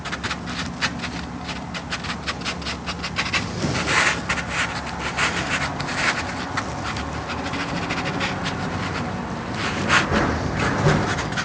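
Pastel stick pushed hard across heavy watercolour paper in quick, short scratching strokes, gritty and abrasive. A few louder strokes come about four seconds in and again near the end.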